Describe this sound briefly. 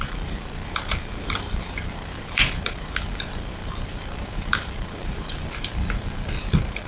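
Origami paper crackling and clicking as fingers fold and crease it, in scattered small clicks.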